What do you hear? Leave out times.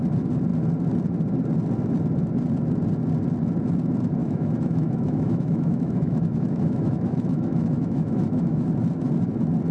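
Cabin noise of a Boeing 777-300ER at cruise, heard inside the economy cabin at a window seat: the even drone of airflow and the GE90-115B engines, a loud, low, unchanging roar with a few faint steady hums above it.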